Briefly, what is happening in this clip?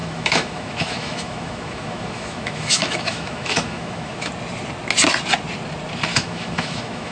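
Japanese Pokémon trading cards being handled one at a time from a booster pack.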